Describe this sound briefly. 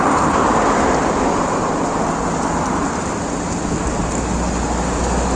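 Road traffic noise.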